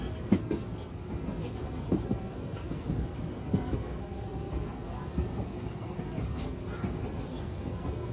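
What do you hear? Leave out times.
Interior running noise of a Toden Arakawa Line 7000-series tram (car 7001) in motion: a steady low rumble from the motors and wheels with scattered clicks and knocks from the wheels on the rails.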